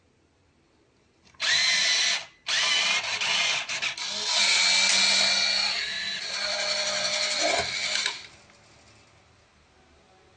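Smiley NV9 USB banknote acceptor drawing in and stacking a banknote. Its transport motor starts about a second in, pauses briefly, then runs with a steady whine for about six seconds before stopping.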